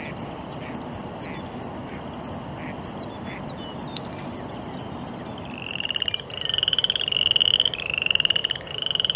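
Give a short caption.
Frogs calling.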